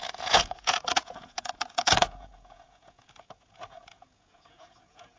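Handling noise on a camera mounted on an RC buggy. There is a burst of loud rustling, clattering and knocks in the first two seconds or so as the car is moved and tilted, then only scattered light clicks.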